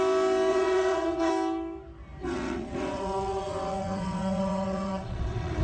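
Semi truck's air horn blowing two long blasts, each a chord of several held notes, with a short break between them. Near the end a heavy truck engine is heard running as the rigs roll by.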